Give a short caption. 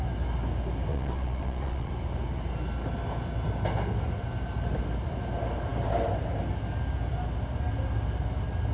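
Hankyu 1300 series electric train with Toyo IGBT VVVF inverter running at speed: a steady low rumble of wheels on rail with faint steady whining tones from the drive.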